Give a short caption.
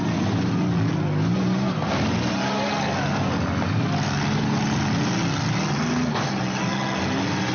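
Several minivan engines revving and rising and falling in pitch at once as the vans in a demolition derby push and ram each other, with an occasional crash of metal on impact.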